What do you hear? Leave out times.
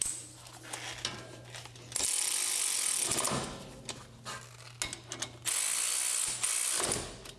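Ratchet with a 13 mm socket tightening the brake caliper bolts: runs of pawl clicks.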